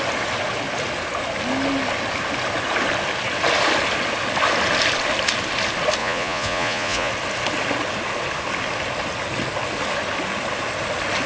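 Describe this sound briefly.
Stream water running steadily with a rushing, trickling sound.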